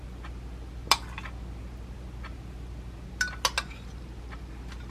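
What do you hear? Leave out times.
Kitchen prep handling: rustling of shredded lettuce and cabbage and their packaging, with light clinks and taps of dishes and utensils, over a steady low hum.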